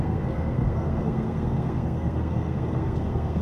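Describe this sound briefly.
Bass-boat outboard engine idling steadily, a low even hum with wind and water noise over it.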